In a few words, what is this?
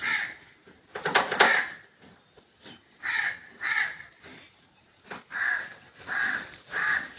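crow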